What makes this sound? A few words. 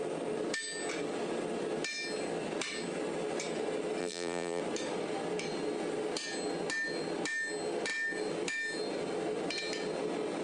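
hammer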